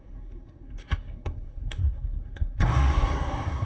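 A few light clicks and knocks, then near the end an electric stand mixer's motor starts and runs steadily for about a second, beating flour into thick cake batter.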